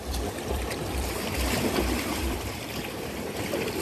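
Sea waves washing against the jetty, with wind on the microphone and a low, regular thumping about twice a second.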